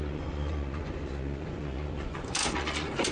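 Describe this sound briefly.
Ratchet load binder being cranked to tighten a tie-down chain on a heavy load.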